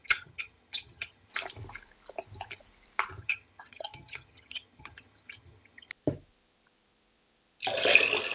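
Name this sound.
water pouring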